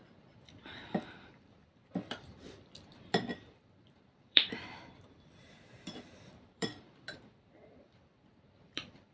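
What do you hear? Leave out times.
Someone eating noodle soup: short slurps and chewing, with metal spoons clinking against a ceramic bowl and a glass dish.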